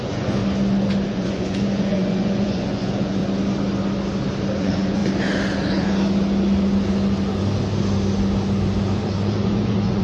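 Cabin noise inside a Bombardier Flexity streetcar: a steady hum over an even rumble, with a second, lower hum joining about seven and a half seconds in.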